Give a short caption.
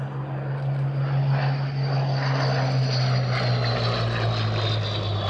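Supermarine Spitfire's Rolls-Royce Merlin V12 engine and propeller in display flight, the engine note falling slowly in pitch as the fighter passes.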